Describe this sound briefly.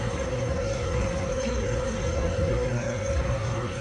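The electric-hydraulic power tilt pumps of twin 450 hp Mercury outboards running continuously as the motors tilt up to their raised position, giving a steady whine over a low hum.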